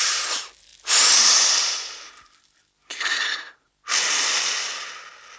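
A man's heavy breaths, four long rushes of air in a row, the second and the last the longest and loudest.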